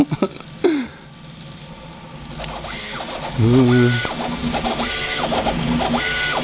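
Stepper motors of a sandwich200 CoreXY 3D printer whining as the print head sweeps back and forth at high speed. On each pass the pitch rises, holds and falls, about once a second, as the head accelerates along the part and slows at each end. A few handling knocks come near the start.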